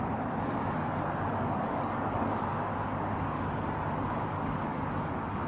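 Steady low background rumble with faint, high twittering bird calls a few times: near the start, in the middle and again later.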